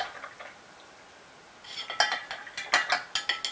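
A paintbrush being rinsed in a small metal cup: quick light metallic clinks and taps as it knocks against the inside, a pause of about a second, then another run of ringing clinks.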